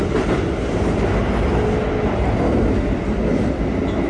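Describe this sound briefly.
Keikyu 1500-series train heard from inside the car: the Toyo GTO-VVVF inverter and traction motors whine in rising tones as the train accelerates, over a steady rumble and clack of wheels on rail.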